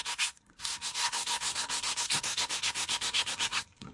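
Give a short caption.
Nail buffer block rubbing back and forth over embossed 70 micron aluminium metal tape, buffing the colour off the raised pattern. There are a few slower strokes first.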